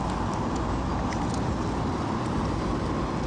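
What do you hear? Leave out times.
Steady low background rumble outdoors.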